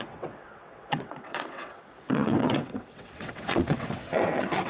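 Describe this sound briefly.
A few light clicks.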